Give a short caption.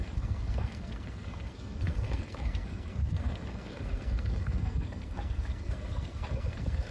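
Thin streams of hot water falling from spouts into a hot-spring pool, splashing steadily onto the water surface, with an uneven low rumble underneath.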